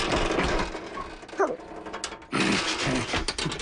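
Rattling, ratcheting mechanical noise from a toy pedal car being worked, in two long stretches, with short pug grunts between them and near the end.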